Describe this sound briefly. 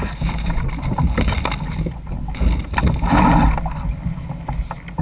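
Water sloshing and slapping against the hull and outrigger floats of a Hobie Adventure Island sailing kayak at sea.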